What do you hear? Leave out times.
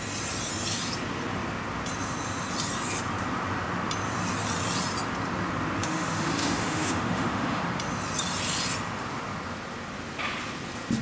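Steel knife blade being stroked back and forth on a wet Okudo suita Japanese natural whetstone.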